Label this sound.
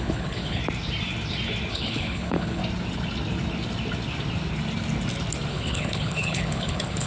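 birds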